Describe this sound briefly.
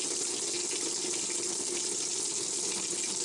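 Consul CWB09AB top-load washing machine filling its empty basket: water sprays in from a jet on each side of the basket, a steady rushing splash of water into the tub.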